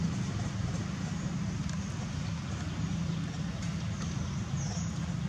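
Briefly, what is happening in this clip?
Steady outdoor ambience: a constant low hum of distant motor vehicles under murmuring background voices, with faint short high chirps every so often.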